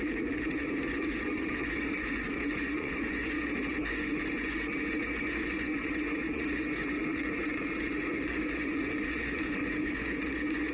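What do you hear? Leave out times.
Wind rushing over a bicycle-mounted camera on a fast road descent: a steady, loud rumble and hiss.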